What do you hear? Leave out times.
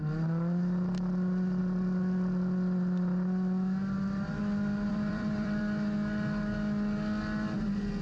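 Four-cylinder Econo4 dirt-track race car's engine, heard from inside the car, running hard at high revs and dipping in pitch several times before climbing again as the driver lifts for the turns.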